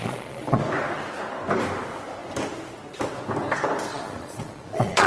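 Foosball being played on a Leonhart table: about eight sharp, irregular knocks and clacks as the ball is struck by the plastic men and rods and hits the table walls.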